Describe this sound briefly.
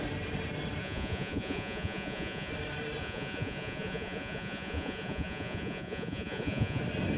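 Empty coal hopper cars of a long freight train rolling past close by.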